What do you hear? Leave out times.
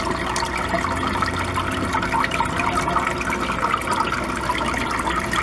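Aquarium water pouring from a filter or pump return into the tank, a steady splashing trickle.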